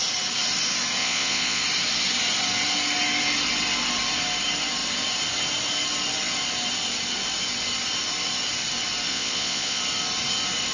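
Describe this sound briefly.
Running PE pipe extrusion line: a steady drone of motors and fans with several steady whining tones.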